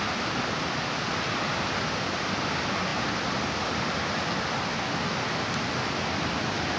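Steady rushing of a small waterfall: an even, unbroken noise of falling water.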